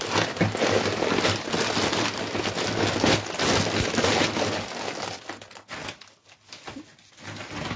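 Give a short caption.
Crinkling and rustling of a paper bubble-lined mailer and plastic wrapping as a plastic-wrapped bundle of magazines is slid out of the envelope.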